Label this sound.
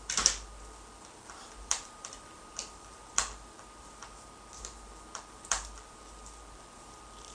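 screwdriver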